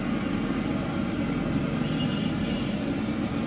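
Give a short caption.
Street traffic noise.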